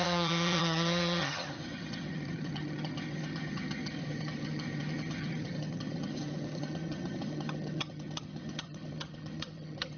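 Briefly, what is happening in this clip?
Modified two-stroke chainsaw, a Husqvarna 372 X-Torque with a Huztl 52 mm big-bore top end and modded muffler, cutting at full throttle with its pitch wavering under load.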